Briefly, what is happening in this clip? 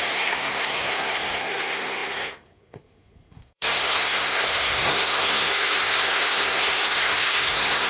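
Vintage Märklin HO model trains running on metal track.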